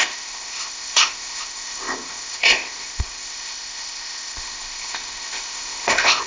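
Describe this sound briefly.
A metal spoon stirring and scraping a dry, crumbly flour-and-butter mixture as it toasts in a stainless steel pot. The strokes come at irregular intervals, about nine in all.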